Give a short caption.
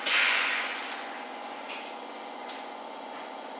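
Hamburg Hochbahn DT3-E U-Bahn train standing at a station, heard from inside.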